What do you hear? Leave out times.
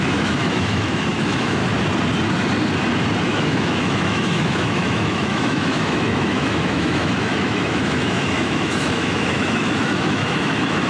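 Double-stack intermodal freight train's well cars rolling past close by: a steady, unbroken rumble of steel wheels on the rails.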